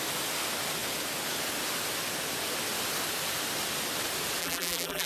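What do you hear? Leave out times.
River whitewater rushing steadily over rocks in a rapid, a loud, even rush of water.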